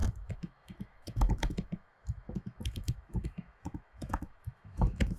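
Typing on a laptop keyboard: an irregular run of quick key clicks as a few words are typed.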